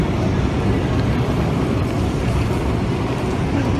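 Airport terminal ambience: a steady low rumble of the busy hall, with no distinct events standing out.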